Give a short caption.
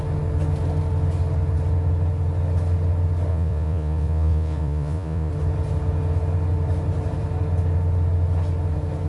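Fishing boat's engine running steadily: a deep, constant low hum with a steady higher tone over it.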